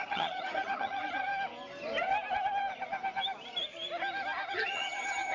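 Greater green leafbird (cucak hijau) singing: three long phrases of fast, wavering trilled notes, with short higher chirps and glides between them.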